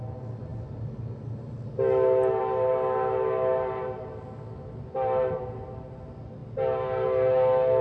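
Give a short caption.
Kansas City Southern diesel locomotive's air horn sounding the grade-crossing signal, long, long, short, long.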